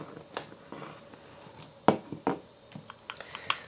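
Light clicks and knocks of a plastic bottle of masking fluid and a small dish being handled and set down on a table: a sharper pair of knocks about two seconds in, then a quick run of small clicks near the end.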